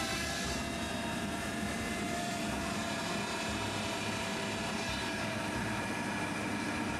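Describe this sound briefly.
Truck-mounted well-drilling rig running loud and steady as its control levers are worked.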